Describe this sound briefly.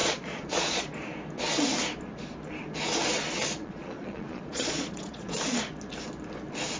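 A person slurping instant noodles off chopsticks.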